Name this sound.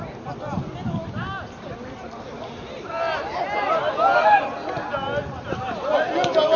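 voices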